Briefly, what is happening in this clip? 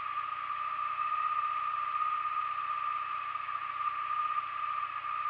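Motorcycle engine idling steadily, with a steady high whine over a low hum.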